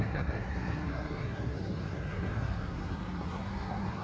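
A steady, loud, low engine drone whose higher tones slowly sweep down and up.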